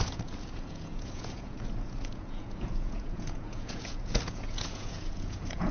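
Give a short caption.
Dry puffed rice (muri) being scooped by hand and chewed: a steady crisp crackling and crunching with scattered sharp crunches.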